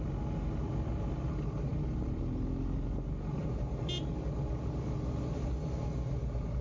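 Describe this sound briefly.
BMW motorcycle running steadily on the move along a road, with a level low engine and road drone.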